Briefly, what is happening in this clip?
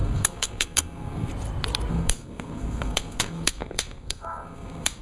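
Flintknapping.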